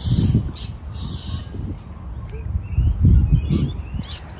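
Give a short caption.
Small birds chirping repeatedly, with many short, quick notes.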